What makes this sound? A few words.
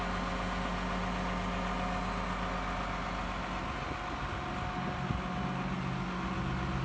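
tractor engine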